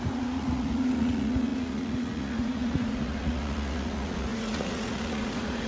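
Level crossing barrier mechanism humming steadily as the barrier booms rise, cutting off near the end as they reach upright, with a few light knocks.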